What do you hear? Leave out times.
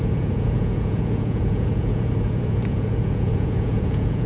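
Peterbilt 379's Detroit Series 60 inline-six diesel with straight pipes, running steadily at a 70 mph highway cruise and heard from inside the cab as a constant low hum that holds the same pitch throughout.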